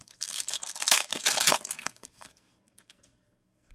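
A 2021 Panini Select UFC trading-card pack being torn open, its wrapper crackling and crinkling for about two seconds, followed by a few faint clicks as the cards are handled.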